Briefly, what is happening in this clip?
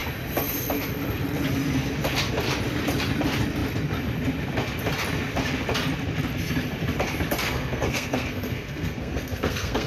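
Train of passenger coaches rolling past close by, the wheels clicking over rail joints and points with some wheel squeal over a steady rumble.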